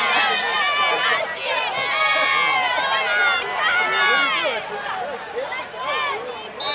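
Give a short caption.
Football crowd in the stands shouting and cheering, many voices overlapping, loud.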